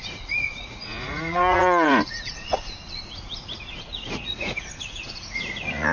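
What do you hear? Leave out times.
Cows mooing.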